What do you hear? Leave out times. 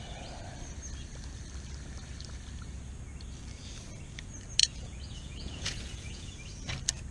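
Creek-side outdoor ambience.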